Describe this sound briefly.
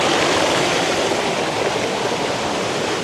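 Water of a small forest stream rushing and splashing over rocks in a steady, unbroken wash.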